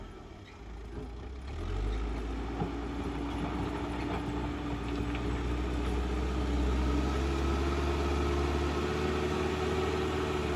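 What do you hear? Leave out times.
Caterpillar 434E backhoe loader's diesel engine revving and easing off as the machine drives and pushes soil with its front bucket, its pitch rising and falling with the throttle.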